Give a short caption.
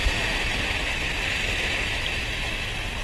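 Small surf washing onto a sandy beach, a steady hiss.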